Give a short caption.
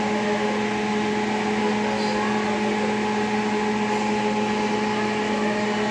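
Steady electric motor and fan hum of a running kitchen appliance, even and unchanging.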